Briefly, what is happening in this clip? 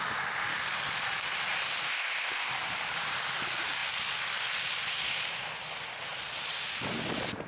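Shelbourne Reynolds PowerSpread Pro muck spreader discharging slurry behind a New Holland T7.245 tractor: a loud, steady rushing hiss as the spinning discharge throws the muck out sideways.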